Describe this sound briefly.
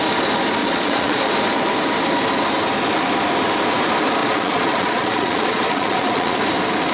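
Helicopter in flight heard from inside the cabin: steady engine and rotor noise with a steady high whine over it.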